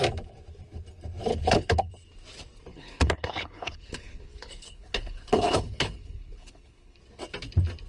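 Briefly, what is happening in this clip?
Knocks, thumps and metallic clatter of gear being handled in a small fishing boat as the aluminium landing net is grabbed and lifted.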